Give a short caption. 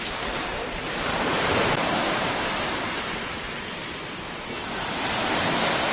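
Small sea waves breaking and washing up over a fine-pebble beach at the water's edge.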